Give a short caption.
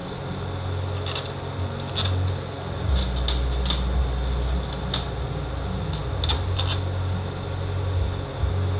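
Scattered metallic clicks and taps of bolts and hand tools as bolts are set in and tightened on an RE4R01A automatic transmission.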